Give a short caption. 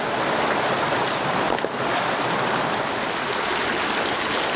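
Shallow rocky creek rushing over stones.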